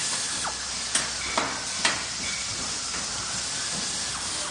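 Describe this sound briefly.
Factory machinery ambience.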